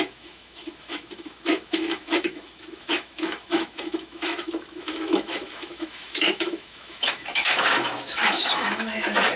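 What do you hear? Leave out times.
Small craft scissors snipping around a thin plastic soda bottle: a long run of irregular, crisp snips, with the plastic crackling as the bottle is turned in the hands.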